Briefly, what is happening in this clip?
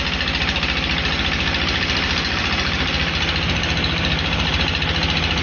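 A river boat's inboard engine running steadily under way, a fast, even knocking chug with water and wind hiss over it.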